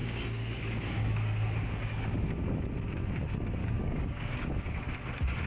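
Motor tricycle's engine running steadily under a constant rush of wind on the microphone, heard from the open passenger cab while it drives along. The low engine hum is strongest in the first couple of seconds, then sinks under the wind.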